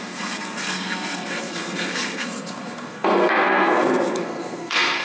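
Two sharp knocks of objects on a wooden desk: a loud one about three seconds in that trails off over a second or so, and a shorter one near the end.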